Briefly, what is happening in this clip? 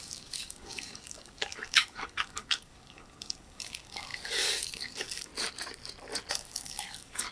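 Close-miked chewing of raw beef bibim noodles with crisp pear slices and laver: wet, clicky mouth sounds and crunching bites.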